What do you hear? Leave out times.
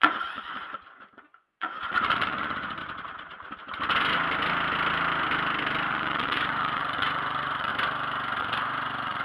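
Riding lawn tractor's engine being started cold on a battery that is a little low.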